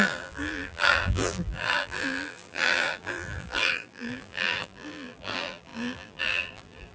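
A man breathing hard and fast, short gasping breaths with a slight voice in them about twice a second, out of breath from moving quickly.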